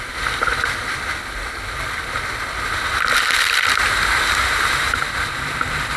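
Water and wind rushing past an inflatable banana boat towed at speed over choppy sea, with a loud burst of spray splashing over the riders and the camera a little over two and a half seconds in.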